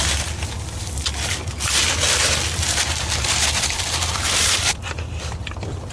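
Paper napkin rustling and crinkling as it is pressed and wiped over the mouth, in a few spells that stop about four and a half seconds in.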